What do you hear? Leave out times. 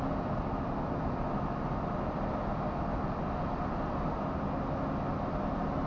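Truck engine and road noise while driving: a steady drone held at an even pitch throughout.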